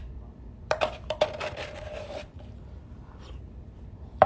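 Scraping and clicking against a food container as the last of the food is scraped out. A longer scrape starts about a second in and lasts over a second, with a few sharp clicks near the end.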